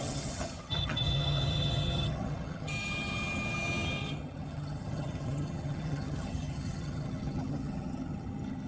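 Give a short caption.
JCB backhoe loader's diesel engine running as the front bucket pushes and levels gravel.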